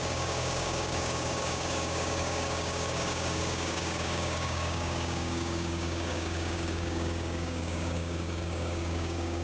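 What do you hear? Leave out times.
Piper Turbo Arrow's turbocharged six-cylinder engine and propeller, heard from inside the cabin.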